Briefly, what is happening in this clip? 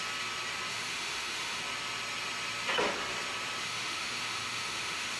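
Electric arc welding on structural steel: the steady crackling hiss of the arc.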